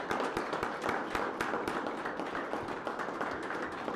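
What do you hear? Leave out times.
Small audience applauding.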